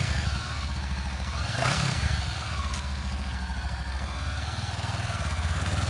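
2015 Honda CB500F's parallel-twin engine blipped twice, once right at the start and again about one and a half seconds in, each rev rising and falling quickly, then running at a steady idle that builds a little louder near the end.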